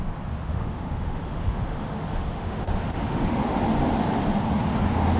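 Road traffic noise, with a vehicle's low rumble growing louder over the last couple of seconds.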